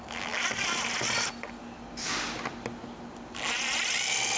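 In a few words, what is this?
cordless drill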